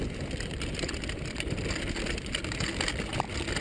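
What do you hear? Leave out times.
Downhill mountain bike descending a dirt singletrack: its tyres rumble, wind buffets the microphone, and frequent small clicks and rattles come from the bike over bumps.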